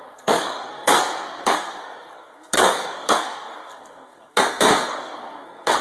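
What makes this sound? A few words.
gunshot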